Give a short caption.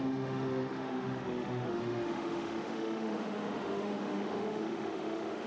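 DAF 95 pulling truck's diesel engine running at full throttle under heavy load as it drags the weight-transfer sled.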